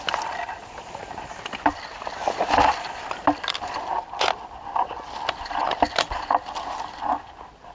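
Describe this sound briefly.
Canada geese honking and clucking in bunches of short calls with sharp clicks, with a couple of brief lulls.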